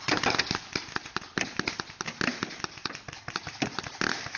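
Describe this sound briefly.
Paintball markers firing in rapid, irregular volleys of sharp pops, several guns going at once.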